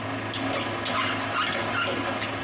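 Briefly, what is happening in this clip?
Stainless-steel screw-type oil expeller running steadily with a low hum, overlaid by irregular short clicks and squeaks while it presses oil.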